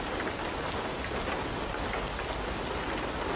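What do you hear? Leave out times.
Steady rain falling, with scattered light drop ticks.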